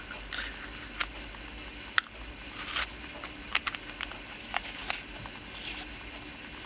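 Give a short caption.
Small metal and glass parts of an OBS Engine-series rebuildable tank atomizer being handled and screwed together: scattered light clicks and ticks with soft scraping.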